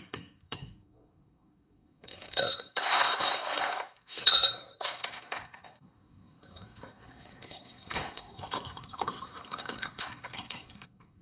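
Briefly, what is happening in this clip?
Dakgalbi and udon sizzling in a frying pan on an induction hob.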